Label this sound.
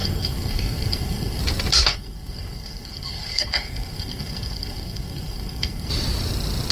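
desoldering pump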